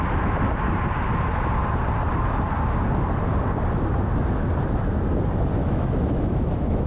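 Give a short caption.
Steady road and wind noise from a moving car, heavy in low rumble.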